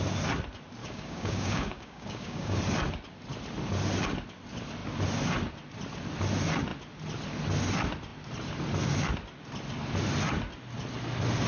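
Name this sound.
paper cup machine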